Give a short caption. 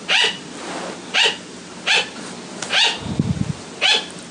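Sugar glider barking for attention.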